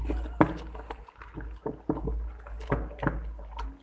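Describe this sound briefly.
Wooden spatula stirring a runny yeast batter in a bowl: irregular wet slaps and scrapes against the bowl.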